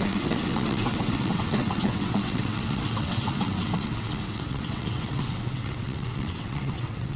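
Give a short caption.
Pakistan Railways passenger coaches rolling past on the track, a steady rumble with a rapid run of wheel knocks.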